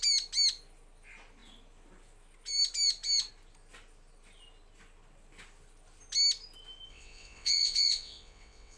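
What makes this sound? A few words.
prinia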